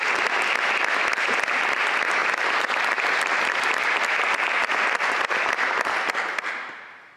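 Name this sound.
applause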